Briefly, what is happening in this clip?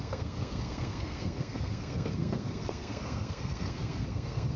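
Wind buffeting a microphone held out of the window of a moving diesel-hauled train, a steady heavy rush with the train's low running rumble underneath.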